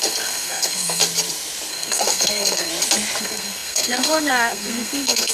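A long wooden cooking stick scrapes and knocks irregularly against a large aluminium pot as goat meat and onions are stirred, over a steady sizzle of frying.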